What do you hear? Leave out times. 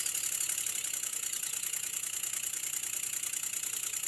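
Wig-Wag triple inline model engine running on compressed air, its three cylinders' exhaust making a rapid, even chuff chuff with a high air hiss.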